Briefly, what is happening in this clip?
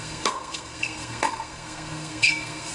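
Tennis balls struck by rackets and bouncing on a hard court.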